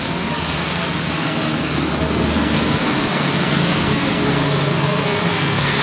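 Steady background noise, an even hiss with a faint low hum underneath and no distinct events.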